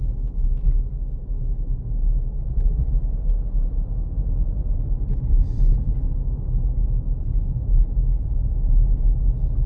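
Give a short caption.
Interior noise of a Porsche Cayenne 3.0 V6 diesel on the move: a steady low engine and road rumble with a faint running hum and a few faint clicks.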